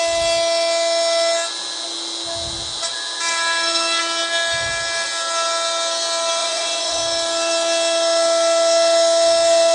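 DeWalt router running with a steady high whine as it cuts the J-slot into the wooden wall of a yarn bowl held in a jig. It drops briefly quieter about one and a half seconds in, then runs on. A dull low thump comes roughly every two seconds.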